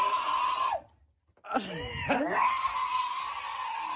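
Two long, high-pitched cries: the first lasts about a second, then after a short silence a second, wavering one is held for over two seconds.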